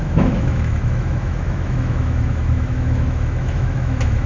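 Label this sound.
backhoe loader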